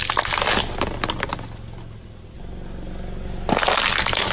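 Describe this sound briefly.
A car tyre rolling slowly over brittle objects and crushing them: many sharp cracks, snaps and crackles, with the car's engine running low underneath.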